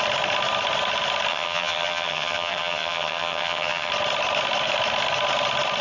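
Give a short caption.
Industrial overlock (serger) sewing machine starting up and running at a steady high speed, stitching a zigzag picot edge along cloth with a fast, even stitch rhythm.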